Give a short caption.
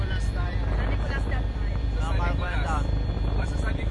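Helicopter heard from inside the cabin: a loud, steady drone of engine and rotor that holds at an even level throughout.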